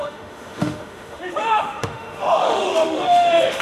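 Footballers shouting to each other on the pitch, the calls louder and more continuous in the second half. A single dull thud of a football being struck comes about a second in.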